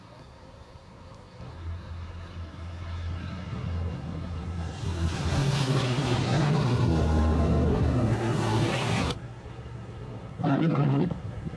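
A motor vehicle going by on a snowy road: a low engine hum and a tyre hiss that grows louder and then stops abruptly about nine seconds in. A shorter, louder burst of sound follows about a second and a half later.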